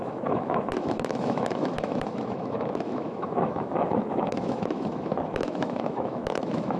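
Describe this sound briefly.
Aerial firework shells bursting.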